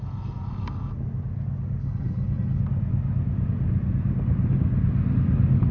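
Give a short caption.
Freight train led by two GE diesel locomotives, an ES44DC and a C44-9W, approaching under power; their low engine rumble grows steadily louder.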